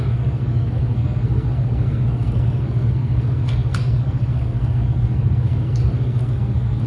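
Room tone: a steady low hum with a few faint ticks, most likely the book's pages being handled.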